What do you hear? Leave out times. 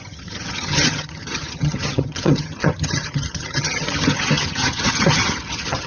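Clear plastic bag crinkling and rustling as it is pulled off a boxed filament dryer.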